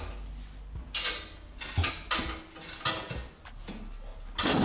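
Hard plastic clattering and knocking from hands and tools working loose a truck's plastic fender liner and windshield washer fluid reservoir: about five separate knocks, the loudest near the end.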